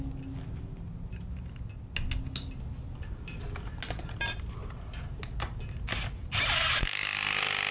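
A ratchet wrench tightening bolts on reassembled suspension parts: a few metal clicks and clinks of tools, then about a second and a half of rapid, loud ratcheting.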